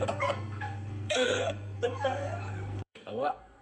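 A person's voice talking and laughing over a steady low hum, with a loud outburst about one and a half seconds in. The sound cuts off abruptly just after three seconds.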